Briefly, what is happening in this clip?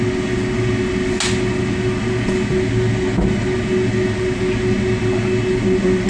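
Cooking oil heating in a frying pan over a gas burner, under a steady kitchen hum.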